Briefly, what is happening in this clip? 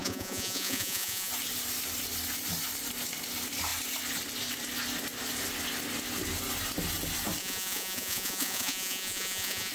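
Kitchen work sounds over a steady low hum.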